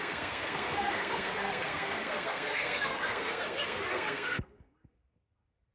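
Floodwater rushing down a street, with a crowd of voices talking over it; the sound cuts off suddenly about four and a half seconds in.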